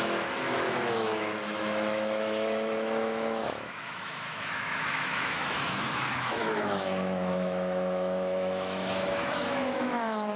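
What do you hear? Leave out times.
Several cars driven hard past a race-circuit corner one after another, engines rising in pitch as they accelerate away, with gear changes and overlapping passes.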